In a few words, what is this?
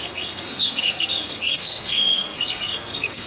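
birds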